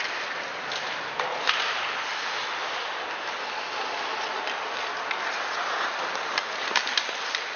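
Ice hockey in play: skate blades scraping the ice over steady rink noise, with a few sharp clacks of sticks and puck, a couple just under one and a half seconds in and two more about six and a half seconds in.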